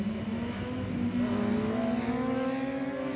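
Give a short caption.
Racing motorcycle engines revving hard and changing gear as bikes race around the circuit, the pitch repeatedly climbing and dropping, with several louder passes.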